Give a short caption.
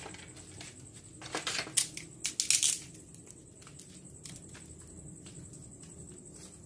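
Dry twigs snapping by hand and clattering into an offset smoker's steel side firebox: scattered sharp cracks.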